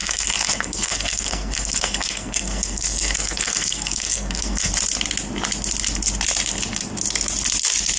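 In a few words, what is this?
soap wrapper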